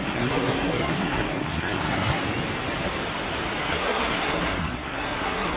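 Ocean surf washing and breaking, with wind buffeting the microphone.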